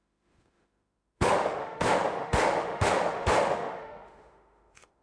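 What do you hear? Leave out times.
Caracal F 9mm pistol firing: one shot.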